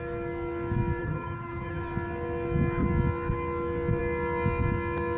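Air horn of an approaching GMCU-15 diesel locomotive held as one long steady chord of several notes, with gusts of wind buffeting the microphone underneath.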